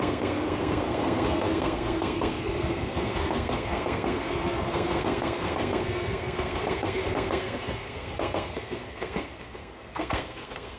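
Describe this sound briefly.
A 169 series electric multiple unit pulls out and gathers speed. Its traction motors whine and rise in pitch, and the wheels clack over the rail joints.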